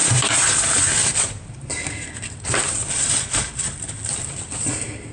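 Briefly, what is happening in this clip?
Paper and card rustling and sliding on a cutting mat as die-cut paper pieces are handled and pressed down by hand.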